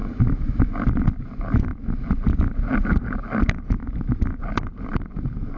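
A 91-litre Supersport windsurf board slapping and clattering over chop at planing speed, with many irregular sharp slaps a second over wind buffeting the GoPro microphone and the hiss of water rushing past.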